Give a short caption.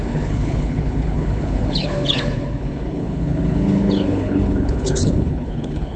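Lovebirds giving a few short, high chirps while being moved from a cardboard box into a wire cage.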